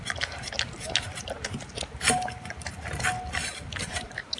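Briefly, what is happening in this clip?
Boston Terrier puppy eating raw beef from a stainless steel bowl: steady wet chewing with a run of many small clicks.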